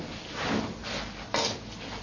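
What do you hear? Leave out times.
Wire-mesh skimmer scraping and stirring fried peanuts in a large aluminium wok.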